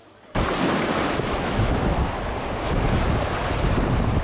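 Loud wind buffeting the microphone over rushing river water, starting abruptly about half a second in.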